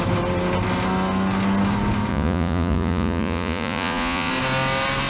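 Race car engine heard from inside the cockpit, accelerating hard: its pitch climbs, drops back once about halfway through as it shifts up a gear, then climbs again.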